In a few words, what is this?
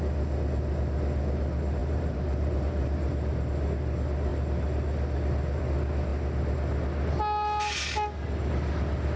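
train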